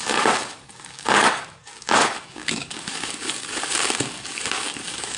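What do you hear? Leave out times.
Plastic parcel wrapping crinkling and rustling in irregular bursts as hands pull it open from the side.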